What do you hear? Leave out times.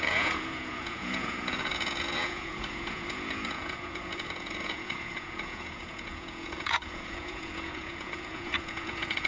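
Dirt bike engine running and revving up and down as the bike is ridden over rough ground, heard from a camera mounted on the bike.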